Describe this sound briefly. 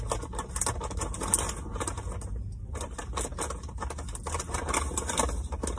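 Hands handling small objects and packaging: irregular light clicks, taps and rustles, over a low steady hum.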